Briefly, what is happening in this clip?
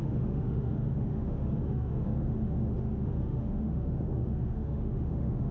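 Cabin sound of a 2020 Kia XCeed 1.6 CRDi on the move: a steady low rumble from its four-cylinder turbodiesel engine with road noise.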